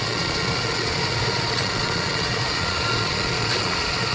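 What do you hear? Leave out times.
Ecovacs Deebot M80 Pro robot vacuum running on a hardwood floor: a steady motor and suction-fan hum.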